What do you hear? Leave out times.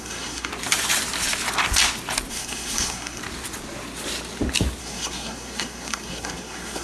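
Sheets of a homemade paper book rustling as they are handled and turned.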